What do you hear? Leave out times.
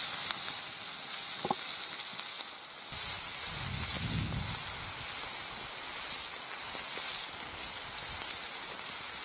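Sliced vegetables and mushrooms sizzling in a frying pan over a small wood fire, a steady frying hiss.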